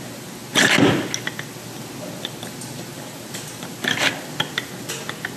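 Light metallic clicks and scrapes as a connecting rod is rocked by hand inside a small engine's crankcase to feel the crank's play. There is a louder rustle and knock about a second in and another cluster of clicks around four seconds in.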